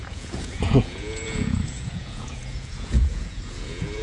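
A calf in a severe convulsive fit giving two short, weak moos, the second right at the end, with a low thump about three seconds in.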